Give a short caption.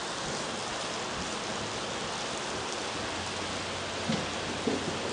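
Steady rushing background noise.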